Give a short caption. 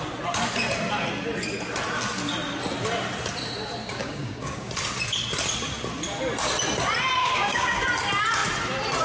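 Badminton play in a large echoing hall: repeated sharp racket-on-shuttlecock hits and footwork on the court, with voices from players on the surrounding courts.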